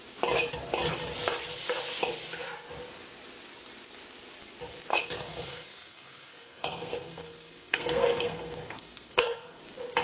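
Thinly sliced beef sizzling in a hot wok with a steady hiss, while a wooden spatula scrapes and pushes it across the pan in a series of short strokes as the meat is cleared out.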